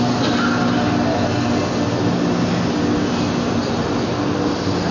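Steady rushing background noise of a large hall full of people, with a faint low hum running under it.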